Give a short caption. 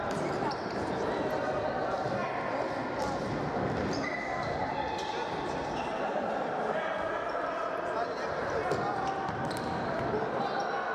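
Indoor futsal game: players' voices calling across the court, with the ball being kicked and bouncing on the wooden floor, all echoing in a large gym hall.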